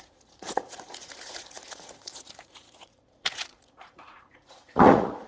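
Hands handling trading-card packaging: crinkling plastic wrap and cardboard box with scattered light clicks and rustles, a sharper tap about three and a half seconds in, and a louder short burst of noise about five seconds in.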